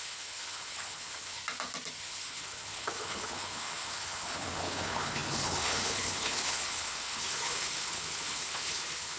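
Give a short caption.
Sliced onion, capsicum and carrot sizzling steadily in oil in a cast iron camp oven.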